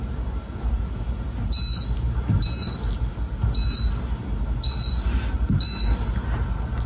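Touchscreen of an Infracont Sgrain near-infrared grain analyser beeping at each tap as its menus are navigated: about five short, high beeps at irregular intervals roughly a second apart, starting about one and a half seconds in.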